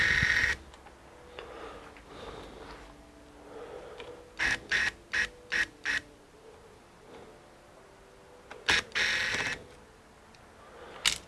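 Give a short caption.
Small electric screwdriver whirring in about a dozen short bursts as the screws of a laptop's bottom cover are backed out, with light clicks between the bursts.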